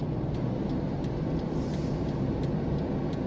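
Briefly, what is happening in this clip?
Steady engine hum and tyre road noise inside a car's cabin while driving along an expressway.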